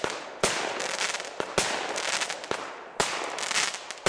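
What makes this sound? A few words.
fireworks battery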